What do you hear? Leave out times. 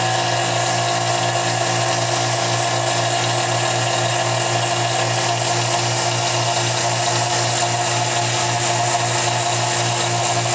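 Electric vacuum pump running steadily with an even hum, drawing a vacuum former's membrane down over heated Kydex to form a holster.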